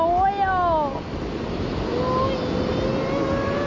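Surf and wind on the microphone, with a person's long drawn-out vocal call. The call wavers and falls in pitch in the first second, and a second held, slowly rising note runs through the second half.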